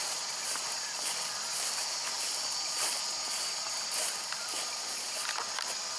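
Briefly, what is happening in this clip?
Steady, high-pitched insect chorus from the surrounding bush.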